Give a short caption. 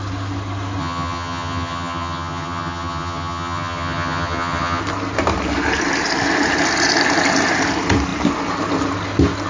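Hoover washing machine in its final rinse: water rushing through the machine over a steady low electrical hum.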